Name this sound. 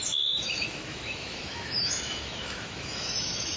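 birds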